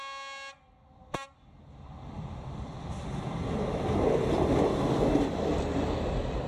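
ČD class 810 diesel railbus sounding its horn: a held blast that stops about half a second in, then a short toot. The railbus then passes over the crossing, its running noise rising to a peak about three and a half to four and a half seconds in and fading away.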